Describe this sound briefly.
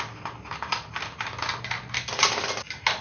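Small screwdriver backing out screws from the plastic chassis of an RC toy car, with irregular clicks and plastic rattles as the car is turned in the hands.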